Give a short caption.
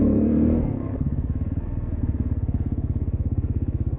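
Single-cylinder four-stroke dirt bike engine running under way, its pitch rising and falling with the throttle.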